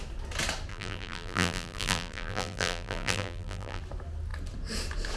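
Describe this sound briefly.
Plastic snack packet crinkling and crackling in irregular bursts as it is handled and tugged at to open it.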